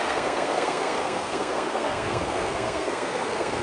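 Fast mountain river rushing over rocks in whitewater rapids: a steady, even rush of water.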